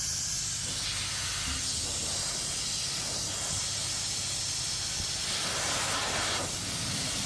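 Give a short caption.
Carbon air arc gouging steel: a loud compressed-air hiss with the arc crackling and spitting as molten metal is blown out. It is cutting away under the piston around a seized nut to open a gap for a wedge.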